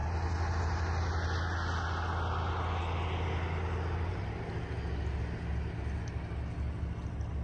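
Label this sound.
vehicle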